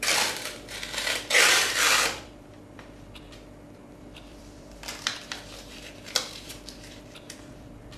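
Two harsh rustling, rasping sounds, each about a second long, from a small object worked in someone's hands, followed by a few light clicks.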